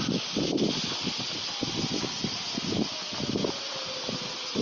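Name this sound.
footsteps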